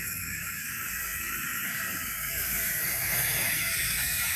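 Pneumatic oil extractor hissing steadily as it runs on compressed air, sucking used engine oil out of a car's engine into its clear collection cup. The hiss grows louder about two and a half seconds in.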